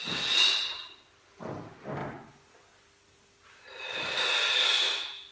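A woman breathing hard through an exercise effort. There are two long forceful exhales about four and a half seconds apart, with two short breaths between them.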